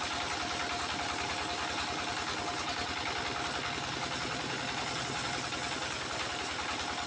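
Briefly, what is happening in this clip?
Stationary diesel engine running steadily, driving a circular sawmill blade with a constant whine. In several stretches a high, hissing rasp joins in as the blade cuts lengthwise through waru (sea hibiscus) wood.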